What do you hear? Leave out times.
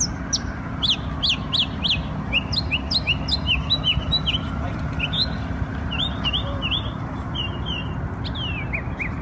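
A songbird singing a long run of short, high chirps over a steady low rumble of city traffic, with a faint tone slowly rising and falling in the background.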